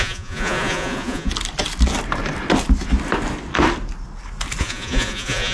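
Handling of a hard plastic dirt-bike side panel still in its protective film: rustling and crinkling, with a few sharp taps and knocks as it is held up against the bike, the loudest about three and a half seconds in.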